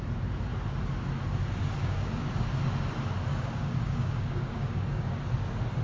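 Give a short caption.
Steady low rumble of distant engines and traffic.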